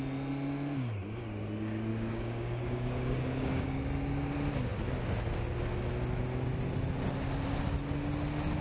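Motorcycle engine accelerating away and shifting up through the gears: its pitch climbs slowly, then drops at each upshift, about half a second in, about four and a half seconds in and near the end. Heard from a camera on the bike, with wind noise from the riding speed underneath.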